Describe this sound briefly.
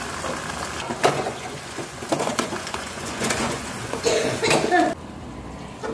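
Bean sprouts and water spinach sizzling as they are stir-fried in a stone-coated wok.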